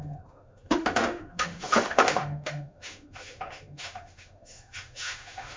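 Light kitchen handling noises over a glass mixing bowl: a few sharp clicks and knocks, the loudest about a half and one and a half seconds in, then scattered fainter ticks.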